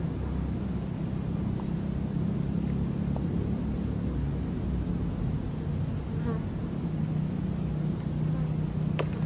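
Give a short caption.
Steady buzzing of insects, with a faint, high, continuous drone above it and a few small clicks.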